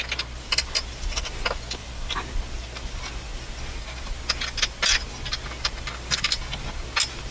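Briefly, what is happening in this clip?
Irregular small metallic clicks and taps of an Allen key being worked in a tight screw on a scroll saw's metal lower blade holder, over a low steady hum.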